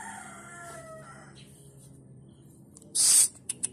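A long pitched animal call, held and then falling in pitch at the end. About three seconds in comes a short, loud rush of noise, followed by several sharp clicks.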